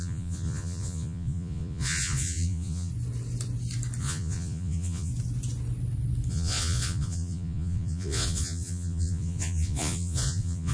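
Thin plastic nail-art foil being handled and torn off in gloved hands, making a few short faint crinkles and rustles over a steady low hum.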